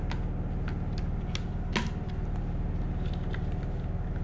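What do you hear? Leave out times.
Scattered small clicks and taps of a gel blaster's gearbox being carefully prised apart by hand.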